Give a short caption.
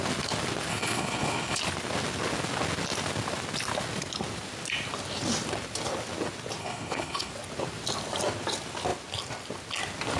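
Close-up crunching and chewing of deep-fried snacks, crisp battered chops and fried chicken, with many sharp, irregular crunches.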